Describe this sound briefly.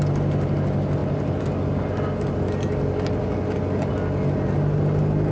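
Hooves of Icelandic horses clip-clopping on a gravel road, heard from inside a car that moves slowly alongside them.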